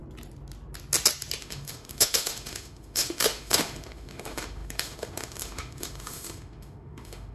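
Clear plastic sleeve crinkling as hands pull it open around a postcard set, a dense run of sharp crackles that dies down near the end.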